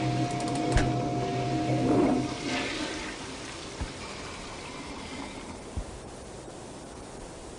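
Toilet flushing: a rush of water that swells about two and a half seconds in and then drains away, fading slowly. A steady low hum stops as the flush peaks, a sharp knock comes about a second in, and two dull thumps come later.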